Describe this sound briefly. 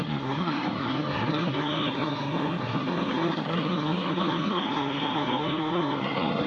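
Motorcycle engine running while riding in traffic, heard from the bike itself, over a steady rush of road and wind noise.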